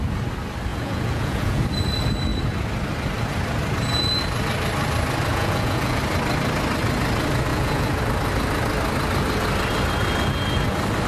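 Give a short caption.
Steady din of road traffic, with vehicle engines running close by and faint voices in the background.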